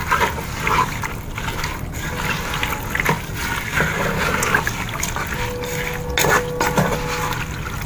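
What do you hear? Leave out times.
Spatula stirring raw sliced onions, spices, oil and water in a metal pressure cooker: soft wet squishing and scraping, with two sharp knocks of the spatula against the pot.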